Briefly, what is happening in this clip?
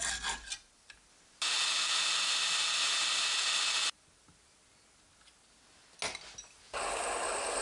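Mini lathe's small electric motor running while a hand-held graver cuts brass stock, heard in several short takes with brief silences between them.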